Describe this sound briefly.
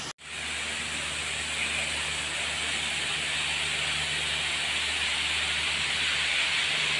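Fire-fighting water curtain spraying with a steady, even hiss over a continuous low machinery hum.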